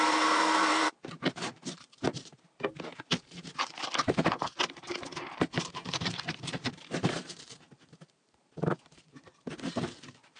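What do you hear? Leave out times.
Benchtop belt-and-disc sander running steadily, with repeated bursts of sanding hiss as wood is pressed against the abrasive.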